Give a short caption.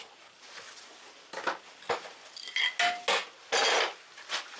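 Metal parts of a garden tractor's rear axle and brake drum clinking and knocking as they are handled by hand.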